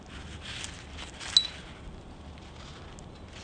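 Leather work gloves rustling as they handle small plasma-cut steel pieces, with a sharp metallic clink about one and a half seconds in and another near the end as the pieces knock together.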